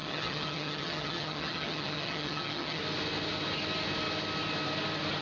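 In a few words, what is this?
aircraft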